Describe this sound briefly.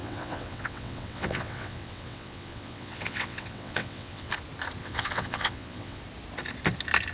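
Small clicks and rattles of fishing tackle being handled.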